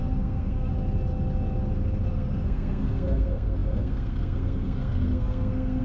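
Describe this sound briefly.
Heavy diesel equipment engine running steadily under load.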